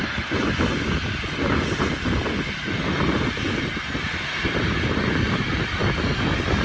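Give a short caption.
Steady low rumble of a fishing trawler's engine with wind gusting on the microphone.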